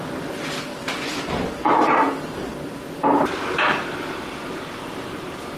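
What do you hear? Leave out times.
Ceramic plates, glass tea cups and a bowl being set down one after another on a wooden table: a string of short clinks and knocks.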